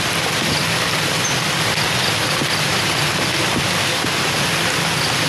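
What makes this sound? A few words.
rain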